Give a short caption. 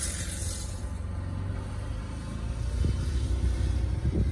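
Can-Am Commander side-by-side running at a steady pace as it drives along the road, heard at a distance as a low, even engine rumble.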